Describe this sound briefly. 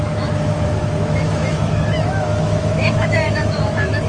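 Motorboat engine running steadily at speed, a constant drone with a fainter steady whine above it, over the rush of water past the hull.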